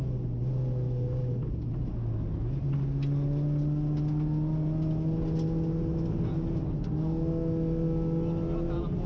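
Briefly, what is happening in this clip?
Ford Puma rally car's engine heard from inside the cabin, pulling hard with the pitch climbing slowly.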